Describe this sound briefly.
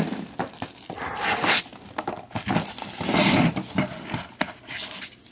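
Cardboard flaps and foam packing peanuts rustling and scraping as hands dig into a shipping carton, in several bursts with quieter gaps between.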